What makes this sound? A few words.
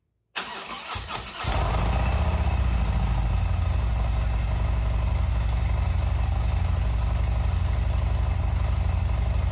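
motorcycle engine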